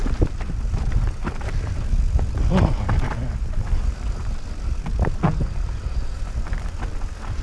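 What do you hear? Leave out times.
Mountain bike descending rough dirt singletrack, heard from a helmet camera. Wind rumbles on the microphone, and the bike rattles and knocks over the bumps throughout.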